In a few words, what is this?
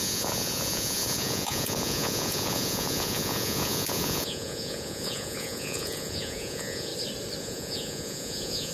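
insects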